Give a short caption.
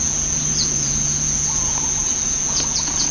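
Continuous high-pitched insect trill, as of crickets, over chickens softly clucking now and then as they forage, with a few sharp ticks.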